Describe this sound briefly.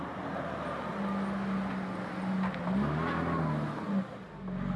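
A UAZ Patriot SUV's engine revs up and down under load as the vehicle works slowly through deep mud, its pitch rising and falling again and again.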